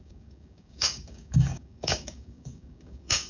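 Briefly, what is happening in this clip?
Kitchen prep sounds.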